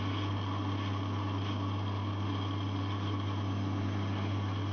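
Pillar drill running with a steady motor hum as its bit is fed slowly through a broken aluminium cylinder-head lug, lubricated with cutting fluid.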